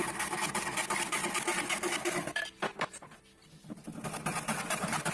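Hand saw cutting through a wooden batten with fast back-and-forth strokes. The sawing stops for about a second and a half just before halfway, then starts again.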